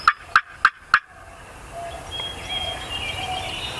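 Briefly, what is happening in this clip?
Wild turkey calls.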